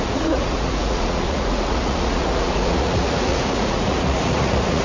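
Sea surf breaking on the rocks below a cliff: a steady rushing wash, mixed with wind.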